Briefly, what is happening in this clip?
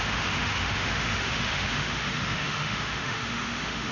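Model trains running on a layout's track: a steady motor whirr and wheel noise.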